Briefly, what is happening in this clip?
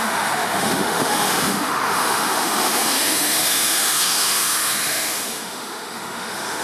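Toyan FS-S100 four-stroke single-cylinder overhead-cam engine in an RC car running as the car drives, its revs rising and falling with the throttle.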